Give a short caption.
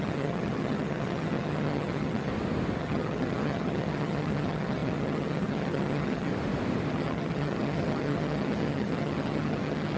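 Swollen river in flood, its fast water rushing in a steady, dense roar of churning flow.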